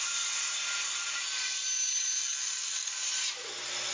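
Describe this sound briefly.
Band saw running steadily and ripping wood.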